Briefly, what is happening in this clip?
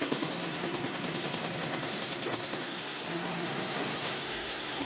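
Construction-site machinery running.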